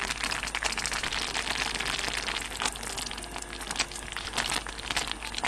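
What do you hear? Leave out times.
Rice porridge with oysters and maesaengi seaweed simmering in a pot: a steady run of small bubbling pops and crackles.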